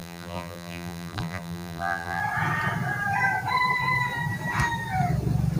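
A rooster crowing in the background: one long crow of about three seconds, starting about one and a half seconds in, over a faint low steady hum.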